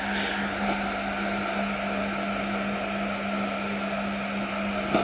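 Steady low electrical hum, with a sharp click about five seconds in.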